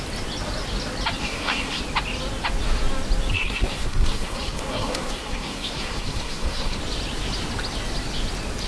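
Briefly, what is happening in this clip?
Insects buzzing in a wavering hum.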